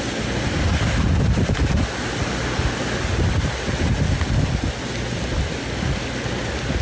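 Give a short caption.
Torrential hurricane rain pouring down steadily in the eyewall.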